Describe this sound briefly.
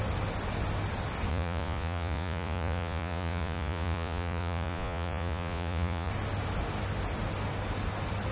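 Night chorus of crickets and other insects: a steady high shrill trill with one call pulsing regularly above it, over a low steady hum.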